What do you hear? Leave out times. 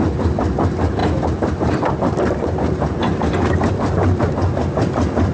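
Compact jaw crusher running steadily, its engine humming low while concrete and stone rubble clatters and rattles continuously through the feeder and jaws.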